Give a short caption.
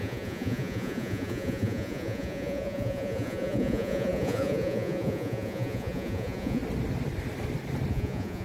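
Waves breaking on a beach.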